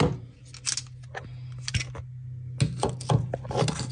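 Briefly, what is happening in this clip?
Locking pliers clamped on a faucet's metal retaining nut, clicking and knocking as the nut is worked loose to get at the cartridge.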